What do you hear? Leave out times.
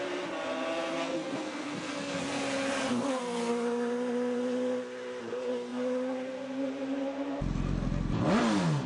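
Race-tuned sports-prototype engines at full throttle on a hill climb: the pitch climbs through each gear and drops sharply on the shifts. One car passes close by with a quick falling pitch.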